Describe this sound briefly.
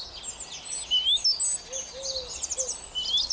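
Songbirds singing: runs of short, high chirps and trills, phrase after phrase with short pauses between them.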